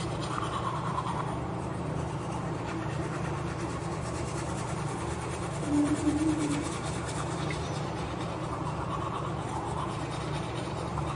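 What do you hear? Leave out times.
Manual toothbrush scrubbing teeth, steady and continuous over a constant low background hum. A brief low tone.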